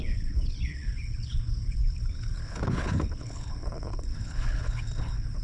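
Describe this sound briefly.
Pond-side ambience heard from a kayak: a steady high insect drone and birds chirping, with a few sharp knocks on the boat.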